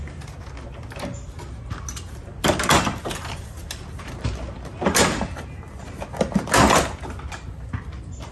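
Plastic clips of a Ford Bronco's front grille popping and clattering loose as the grille is pulled off by hand. The snaps come in three clusters about two seconds apart, with lighter ticks between them.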